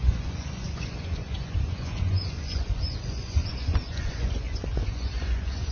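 Outdoor ambience: a steady low rumble, with a short run of faint, high bird chirps about two seconds in.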